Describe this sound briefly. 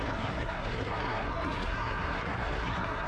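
Loud, steady wind rush on the microphone of a camera on a racing bicycle moving at about 28 mph, with a deep rumble and a constant hum of a few steady tones underneath.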